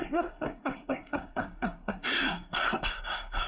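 A man laughing in a quick run of short bursts, about five a second, going over into a few longer laughs in the second half.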